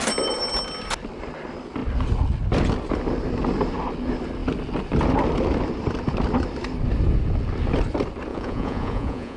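Mountain bike riding over rocky dirt singletrack, heard from a chest-mounted action camera: tyres rolling and knocking over rock and loose dirt, the bike rattling, with wind rumbling on the microphone. It gets quieter toward the end.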